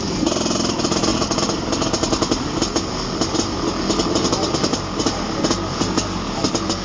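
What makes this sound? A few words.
motorcycle engine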